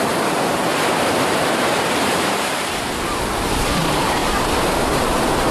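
Steady wash of sea surf on a sandy beach, with a little wind, swelling slightly about three and a half seconds in.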